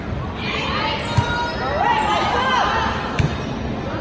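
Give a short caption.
Volleyball rally.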